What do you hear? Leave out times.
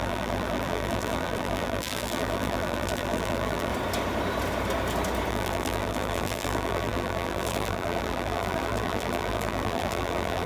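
Dump truck's diesel engine running steadily while the body is tipped to dump its load.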